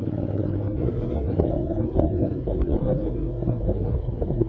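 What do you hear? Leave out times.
Honda NC700's 670 cc parallel-twin engine running at low road speed, its pitch rising slowly and falling back several times, with scattered knocks and clatter from riding over gravel.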